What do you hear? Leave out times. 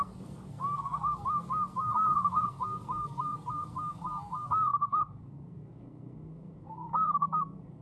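Zebra dove (perkutut) cooing.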